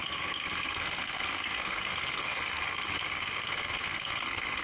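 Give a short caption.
Paramotor's two-stroke engine and propeller running steadily in flight.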